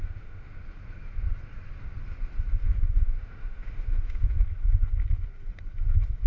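Wind buffeting a helmet-mounted camera's microphone as a mountain bike rides a forest trail, a low rumble that swells and drops in gusts, with a few sharp knocks from the bike over the rough ground.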